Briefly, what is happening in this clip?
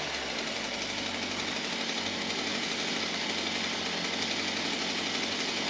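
Brand-new VEVOR 43cc two-stroke mini tiller engine running with the choke off.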